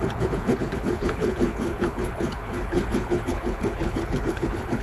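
A skateboard wheel on a hand-held truck rolled back and forth over freshly laid clear griptape to press out air bubbles: a rough, gritty rolling rumble that pulses several times a second.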